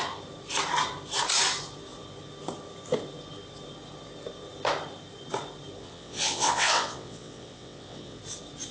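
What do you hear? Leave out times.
Knife slicing and chopping tomatoes on a cutting board.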